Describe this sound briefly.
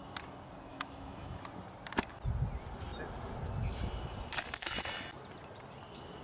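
Disc golf discs striking a metal chain basket.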